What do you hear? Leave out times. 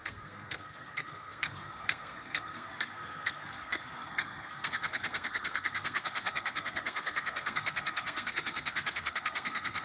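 Impact sprinklers watering turf.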